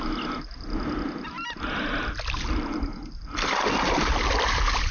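Water splashing at the edge of a shallow lagoon, starting a little past halfway and loudest near the end. Before that a few short bird calls sound faintly.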